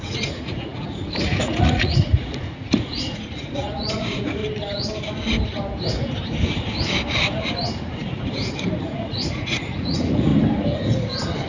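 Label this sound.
sickle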